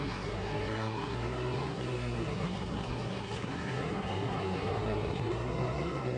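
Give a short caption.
Four-stroke dirt kart engine heard on board at racing speed.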